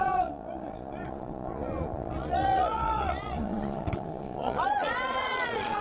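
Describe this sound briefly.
Spectators and players shouting over one another during a soccer match, the words unclear.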